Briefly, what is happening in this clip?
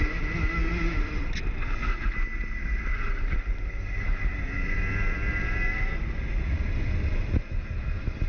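Rotax kart engine running hard on track.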